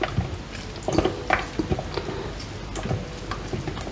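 Feta cheese crumbled between fingers into a stainless steel mixing bowl of watermelon cubes: faint, irregular small ticks and pats as the crumbs drop.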